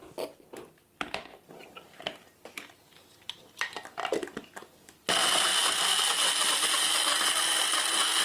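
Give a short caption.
Countertop blender with a glass jug running steadily, blending tomato juice with dry cat food.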